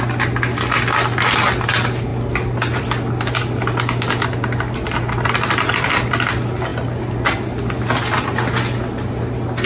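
Crinkling and rustling of a plastic seasoning bag as it is handled, opened and shaken out over a pot, a dense run of small irregular crackles that thickens about one and a half seconds in and again around five and a half seconds in.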